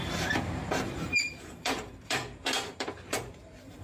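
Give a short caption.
Steel strip being worked on a hand-lever scroll-bending jig bolted to a steel plate. A steady scraping noise swells and fades.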